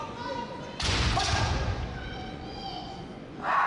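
A kendo attack about a second in: a sudden loud stamp of the foot on the wooden floor with the crack of a bamboo shinai strike and a shout (kiai). Another short, loud shout comes near the end as the fencers close in.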